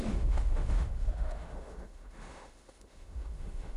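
A horse whinnying at the start, its pitch falling, over a heavy low rumble; the sound dies down from about a second in.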